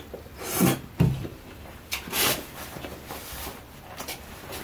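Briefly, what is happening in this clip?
Mouth sounds of eating pad Thai rice noodles: a few short slurping and sniffing noises.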